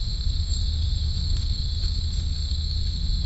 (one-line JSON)
{"title": "Downe, NJ, USA - forest intrusions", "date": "2016-11-01 18:00:00", "description": "A swamp setting provides a mixture of forest sounds (a bird of some sort seems to peck at my setup halfway through) and manmade intrusions (aircraft and a siren). Location: Bear Swamp", "latitude": "39.31", "longitude": "-75.14", "altitude": "11", "timezone": "America/New_York"}